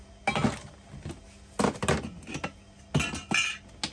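Small plumbing fittings clinking and rattling together as they are rummaged through by hand, in three short bursts.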